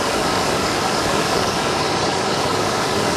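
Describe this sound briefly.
Ground fountain firework, a fan-shaped silver sparker fountain, burning with a steady spraying hiss and loud crackling.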